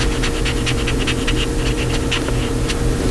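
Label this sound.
blending tool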